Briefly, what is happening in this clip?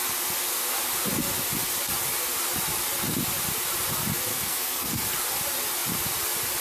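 Soft, irregular rustling and bumps of hands working yarn with a crochet hook close to the microphone, over a steady faint hiss and low hum.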